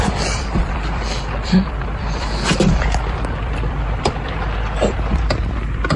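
A few scattered knocks and creaks from someone moving about on wooden attic joists, with the loudest knock about three seconds in, over a steady low hum.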